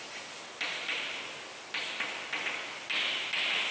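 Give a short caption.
Chalk writing on a blackboard.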